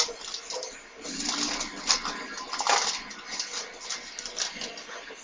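Crinkling, tearing and rustling of a trading card pack being worked open by hand, in a run of short crisp scrapes and crackles, followed by the cards being slid out and handled.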